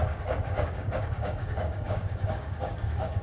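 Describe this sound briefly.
18-inch gauge live-steam locomotive Billy Jones Wildcat Railroad No. 2 working past with quick, even exhaust chuffs.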